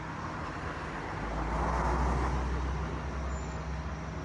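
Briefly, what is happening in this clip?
Urban road-traffic ambience: a steady low hum under continuous distant traffic noise.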